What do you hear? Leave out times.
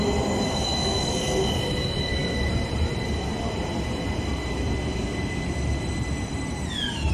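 Electric tram pulling into a stop: wheels rumbling on the rails under a steady high electric whine.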